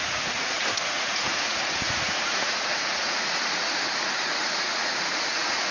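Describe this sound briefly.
Small waterfall cascading down a rock face into a pool: a steady, even rush of falling water.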